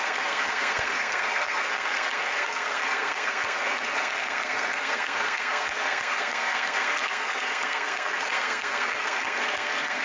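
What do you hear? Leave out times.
Concert audience applauding steadily, a dense and even clapping.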